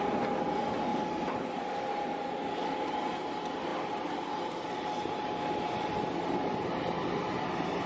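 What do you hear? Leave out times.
A parked jet airliner running on the apron: a steady high whine over a loud, even rushing noise, unchanging throughout.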